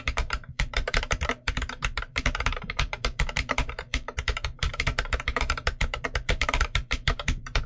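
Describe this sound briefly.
Continuous typing on an Inland MK47 mechanical keyboard with Huano Red linear switches and OEM-profile keycaps.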